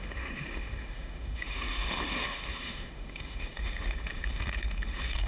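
A pop-bottle kayak coming out of the water onto a concrete boat ramp: water splashing and scraping, with a steady low rumble of wind on the helmet camera's microphone. A sharp knock near the end is the loudest sound.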